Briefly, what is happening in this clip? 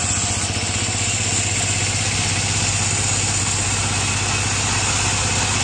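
Homemade wooden-framed band saw mill running, its drive motor giving a steady, very loud drone.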